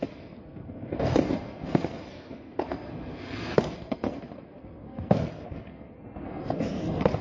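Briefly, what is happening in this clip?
Fireworks going off in the sky.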